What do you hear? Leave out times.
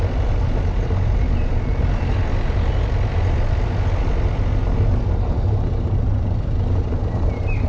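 Car driving: a steady low rumble of engine and road noise.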